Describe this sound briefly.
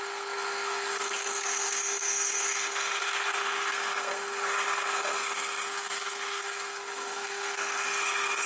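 Band saw running with a steady hum while its blade cuts curves through a pine board, the cutting noise swelling and dipping as the wood is fed and turned.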